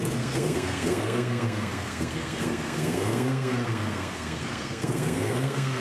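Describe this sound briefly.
Nissan KA24DET turbocharged 2.4-litre four-cylinder in a Datsun 510 running at a steady idle.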